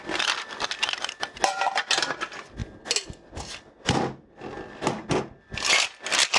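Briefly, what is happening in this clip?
Ice and metal cocktail shaker tins clinking and knocking in scattered strokes.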